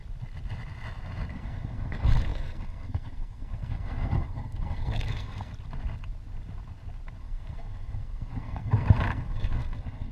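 Shallow river water splashing and sloshing close to the microphone as a hooked Atlantic salmon is landed by hand. There are several louder splashes, the biggest about two seconds in and another near the end.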